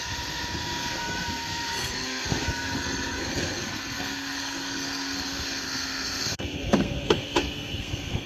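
Steady drone of construction-site machinery with a faint steady hum. It cuts off suddenly about two-thirds of the way through and gives way to sharp metallic knocks, three in under a second, of tools striking steel formwork.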